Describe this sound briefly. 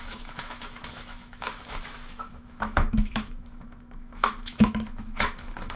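Foil trading-card pack wrappers being crinkled and torn open, with cards and packaging handled in irregular crackling bursts and small clicks. A steady low hum runs underneath.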